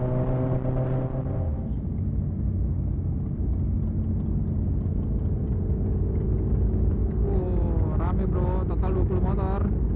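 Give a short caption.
A motorcycle engine running under way, its pitch easing down slightly.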